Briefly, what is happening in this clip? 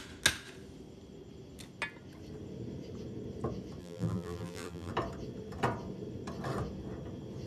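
Hand hammer striking red-hot steel on an anvil, forging a bracket.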